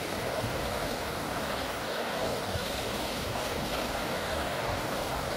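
Muddy floodwater of a flash-flooded stream rushing and churning in a steady roar of water noise, a little louder near the end.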